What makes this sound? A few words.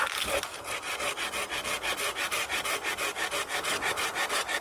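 hand saw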